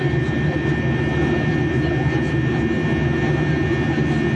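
Steady low drone inside an airliner's passenger cabin in cruise flight: jet engines and rushing airflow, with a faint steady high whine above it.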